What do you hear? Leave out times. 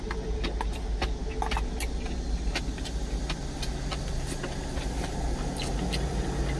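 A wooden spoon clicking and scraping now and then against a small stainless steel bowl, over a steady low hum.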